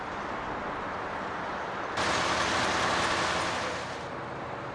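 Steady engine hum over a low rumble, with a sudden loud hiss about two seconds in that lasts about two seconds and then fades.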